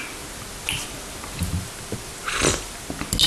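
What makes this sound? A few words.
spoon and bowl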